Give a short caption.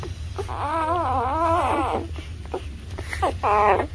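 Newborn puppies whining and squealing: a run of high, wavering cries in several bouts with short gaps, over a low steady hum.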